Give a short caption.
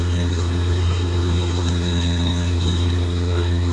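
New Holland tractor's diesel engine running steadily.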